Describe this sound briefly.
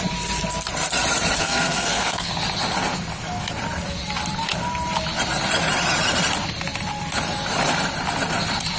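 Electric motor and gearbox of an MN99S scale RC crawler whining, the pitch rising and falling with the throttle as the truck drives through shallow muddy water, with scattered sharp clicks and knocks.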